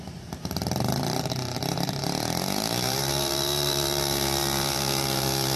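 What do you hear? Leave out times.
Pulling garden tractor's engine idling with a lumpy, rapid beat.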